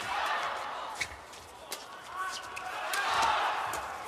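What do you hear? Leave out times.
Badminton rally: sharp racket-on-shuttlecock hits at irregular intervals.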